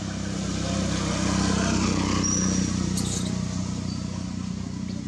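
A motor vehicle engine running, its hum swelling over a couple of seconds and fading again as it passes, with a brief high click about two and a half seconds in.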